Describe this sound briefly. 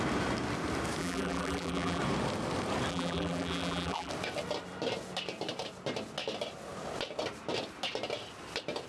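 Egg fried rice sizzling in a large wok over a gas burner.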